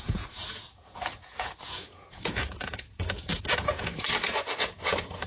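Irregular scraping, rubbing and small clicks of rubber and plastic shifter bushing parts being handled and worked by hand.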